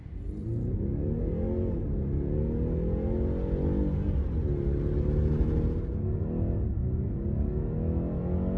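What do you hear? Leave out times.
2020 BMW 430i's turbocharged four-cylinder engine being revved repeatedly, the note climbing, holding high and dropping back several times.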